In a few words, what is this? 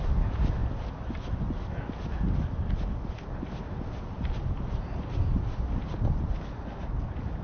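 footsteps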